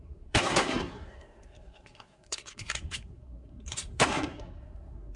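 Pistol shots from two shooters firing side by side: a close pair about half a second in, another close pair around four seconds in, and one more shot near the end. Between them come small metallic clicks of empty-gun magazine reloads.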